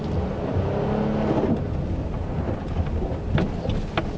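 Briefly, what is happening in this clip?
Inside the cab of a 2017 Honda Ridgeline pulling away on a snow-covered road.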